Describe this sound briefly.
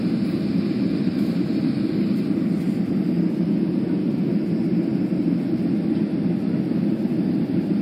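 Steady engine and airflow noise heard inside the cabin of a Boeing 777-300ER airliner, its GE90 jet engines running as it moves on the ground before take-off.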